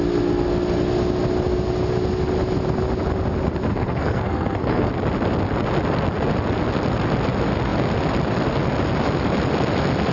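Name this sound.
outboard motor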